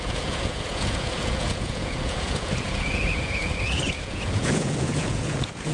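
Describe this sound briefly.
Wind rushing over the microphone of a camera moving fast and low along an asphalt road, over a steady rumble of wheels rolling on the rough surface.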